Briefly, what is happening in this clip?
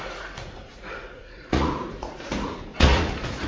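Boxing sparring: irregular dull thuds and slaps of gloved punches landing, about eight in all, some in quick pairs.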